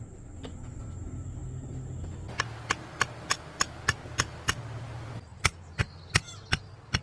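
A blade chopping in quick, regular strokes, about three a second, starting a couple of seconds in and picking up again after a short break.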